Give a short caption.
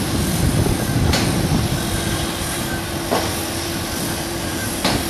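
Heavy construction machinery on a piling site.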